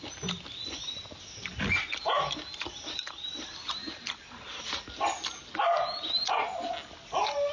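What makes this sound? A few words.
animal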